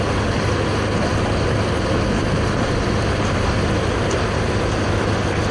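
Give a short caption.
Horse cantering on a sand arena, its hoofbeats heard over a steady low rumble.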